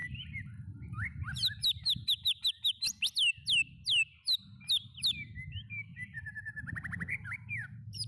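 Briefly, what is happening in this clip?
Cucak ijo, a green leafbird, singing.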